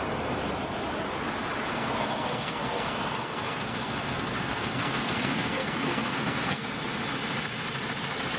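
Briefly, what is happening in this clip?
Union Pacific Big Boy 4014, a 4-8-8-4 articulated steam locomotive, approaching and passing with its train.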